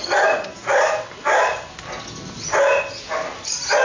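Belgian shepherd puppies barking during play, about seven short barks in quick bunches with a brief pause midway.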